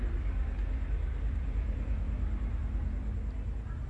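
Steady low rumble of background noise, with a faint steady hum in the middle stretch.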